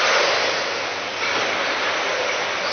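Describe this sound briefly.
1/8-scale electric RC off-road buggies racing on a dirt track: high brushless-motor and drivetrain whines rising and falling as they speed up and slow, over steady tyre and dirt noise.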